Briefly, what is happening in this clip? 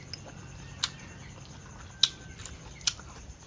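Close-up eating of balut eggs: wet chewing, with scattered sharp clicks and small crackles as the eggshell is cracked and peeled away with the fingers.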